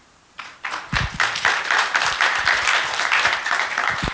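Audience applauding. The clapping builds up about half a second in, holds steady, and cuts off suddenly near the end.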